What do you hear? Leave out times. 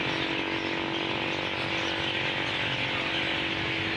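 A city bus drives past close by.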